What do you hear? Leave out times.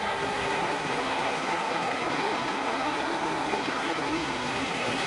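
Container freight train approaching and running through the station at speed.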